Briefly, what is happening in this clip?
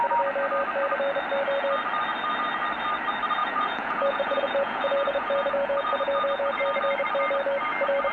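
Several Morse code (CW) signals at different pitches, each keyed on and off in dots and dashes over steady band hiss, received on the 80 m amateur band through a Tecsun PL-600 shortwave receiver in SSB mode. The receiver's audio is modified to lower the signal level, so the tones come through clear rather than distorted.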